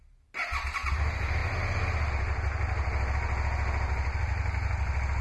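Suzuki SV650S V-twin engine starting about half a second in and settling into a steady idle, run briefly after an oil change to circulate the fresh oil through the engine and filter.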